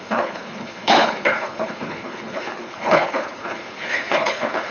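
Metal door hardware clinking and knocking as the handle set is worked loose and taken off a fiberglass entry door, with a sharp knock about a second in and several lighter clinks after.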